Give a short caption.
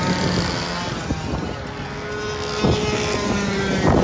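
Two-stroke 100cc racing kart engines running at high revs as several karts go past, their pitches gliding up and down and overlapping.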